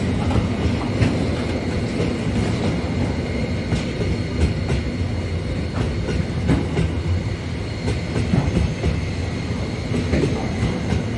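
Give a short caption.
Freight train wagons rolling steadily past: a continuous rumble with wheels clacking over the rail joints and a thin, high wheel squeal running underneath.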